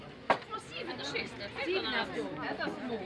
AAuf dem Sommer-Familienfest des Naturpark Hauses an einem Hör- Fühl und Riechstand.
Der Klang von Stimmen und Klangbeispielen. Im Hintergrund Hammergeräusche vom Schmiedestand.
At the summer family fair of the nature park house at a listen, feel and hear tent. The sound of voices and sound examples. In the background hammer sounds from the forging stand.
Hosingen, Luxembourg